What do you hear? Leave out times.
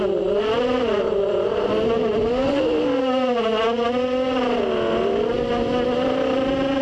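FPV racing quadcopter's motors and propellers whining, heard from on board, the pitch wavering up and down as the throttle changes through turns.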